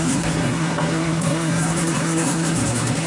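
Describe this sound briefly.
Foam ink blending tool rubbed over a stencil on cardstock: a soft scratchy swishing that comes in several stretches.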